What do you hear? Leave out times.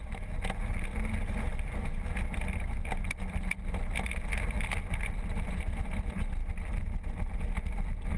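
Kolb ultralight aircraft's engine and propeller running steadily in flight, mixed with heavy wind rush on the microphone. The engine note rises and falls gently.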